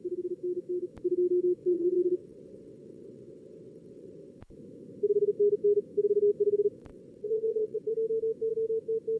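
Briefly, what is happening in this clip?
Simulated CW contest audio from SkookumLogger's practice mode: Morse code tones keyed at about 38 words per minute at several pitches between about 400 and 550 Hz, sometimes overlapping, over a narrow band of filtered receiver hiss. Between the exchanges are pauses where only the hiss is heard.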